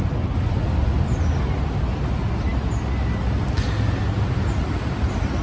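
Steady low background rumble with faint, short high bird chirps every second or two, and one light click about three and a half seconds in.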